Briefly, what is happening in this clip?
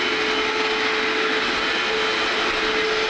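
Hair dryer blowing steadily, mixed with a vacuum cleaner running in the background: an even rush of air with a constant motor hum through it.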